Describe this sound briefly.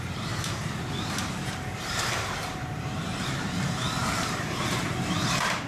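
Scalextric Aston Martin DBS slot car's 18,000 RPM electric motor whining as it laps the track.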